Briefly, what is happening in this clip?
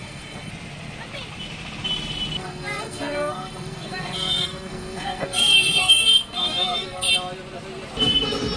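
A small puja hand bell rung in short bursts of several strokes each.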